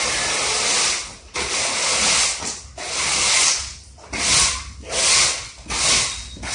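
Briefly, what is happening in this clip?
Push broom sweeping dust and rubble across a bare concrete floor.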